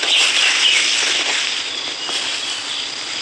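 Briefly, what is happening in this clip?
Orchard ambience: a steady high insect trill with bird chirps now and then.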